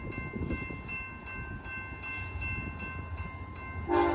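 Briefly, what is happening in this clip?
Grade-crossing bell ringing as a BNSF double-stack intermodal freight train approaches.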